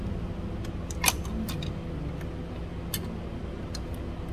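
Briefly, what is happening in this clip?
Scattered light clicks and taps of a metal pick working at a plastic quick-connect retaining clip on a purge valve hose, over a steady low hum.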